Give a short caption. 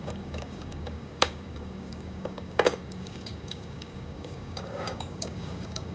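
Metal hand tools clinking and knocking as they are handled and set down.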